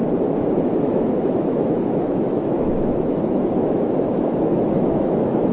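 A steady, dull rushing noise with no tone or rhythm in it, swelling slightly about two and a half seconds in.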